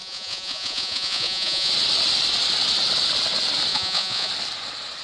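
Small pot-shaped ground fountain firework (matka anar) spraying sparks with a steady hiss that swells over the first two seconds and eases off near the end.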